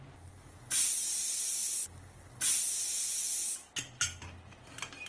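Stovetop pressure cooker whistling twice: two loud bursts of hissing steam from the weighted valve, each about a second long, marking that the banana flower and dal are cooked. A few light knocks follow near the end.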